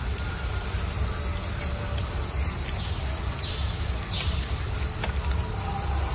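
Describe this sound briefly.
Steady chorus of insects, a continuous high-pitched drone on two pitches, over a constant low rumble, with a few faint clicks.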